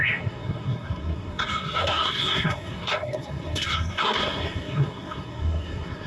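A long metal ladle scraping and knocking against a large metal cooking pot (degh) as it stirs and lifts boiled beef chunks from the stock, in a few short clatters.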